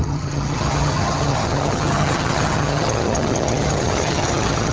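Wind buffeting the microphone over surf washing across a shallow rocky shore, a steady low rumble with a hiss of breaking water.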